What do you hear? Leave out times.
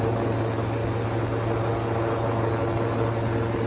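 Light aircraft's propeller engine running steadily at takeoff power during the takeoff roll, heard from inside the cockpit.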